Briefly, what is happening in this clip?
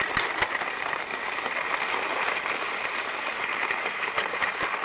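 Skis sliding over packed, groomed snow while being towed uphill on a drag lift: a steady, dense scraping hiss full of fine crackle.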